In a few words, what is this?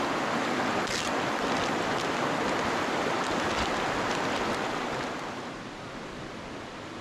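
creek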